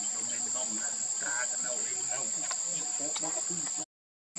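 Insects, such as crickets or cicadas, shrilling in a steady high-pitched drone, with faint scattered sounds lower down; the sound cuts out completely for about half a second near the end.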